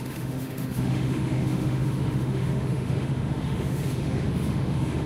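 Supermarket background noise: a steady low hum with a rumbling hiss, typical of refrigerated display cases and a rolling shopping cart, which drops away right at the end.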